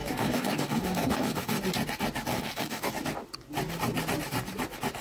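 A vegetable being grated on a handheld metal grater into a metal bowl: quick rasping strokes in a steady rhythm, with a short break about two-thirds of the way through.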